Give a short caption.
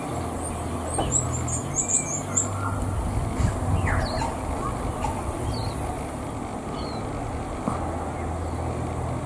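Small birds chirping in the background.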